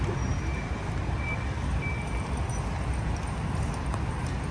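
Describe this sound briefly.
Steady low outdoor rumble with faint voices in the background.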